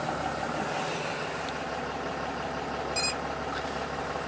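Dodge Ram 2500's 6.7-liter Cummins inline-six turbodiesel idling steadily, heard from inside the cab, just restarted after the tuner download. A brief high chirp sounds about three seconds in.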